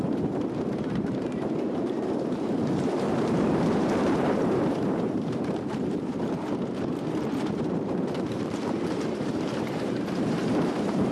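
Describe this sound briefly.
Wooden roller coaster train running over the track, heard from aboard the train.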